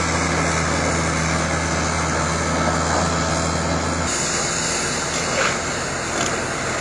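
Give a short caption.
Diesel engines of snow-clearing loaders running.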